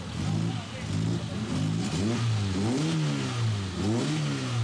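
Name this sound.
race car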